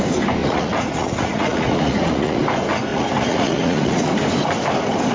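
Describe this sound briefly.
Passenger train running through a station without stopping, its coaches' wheels clattering over rail joints and points in a steady, dense rush.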